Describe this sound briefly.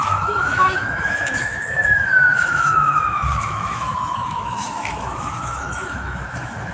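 Emergency vehicle siren sounding a slow wail.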